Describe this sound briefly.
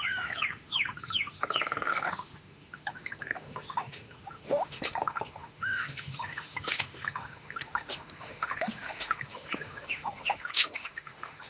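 Woodland birds chirping and singing over a shallow creek's trickling water, with a steady high-pitched drone underneath.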